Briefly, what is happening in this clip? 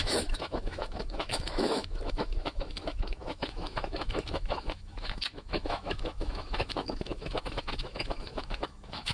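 Close-miked eating of broth-soaked meat.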